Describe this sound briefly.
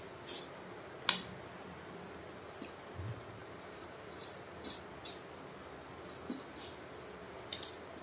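Small kundan stones clicking against one another and the tabletop as they are picked through in a pile: faint, irregular light ticks, about a dozen.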